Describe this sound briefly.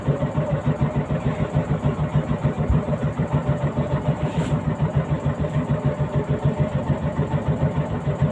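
Fishing boat's inboard engine running steadily, with a rapid, even thumping beat that does not change.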